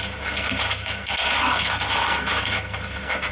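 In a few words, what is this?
plastic bag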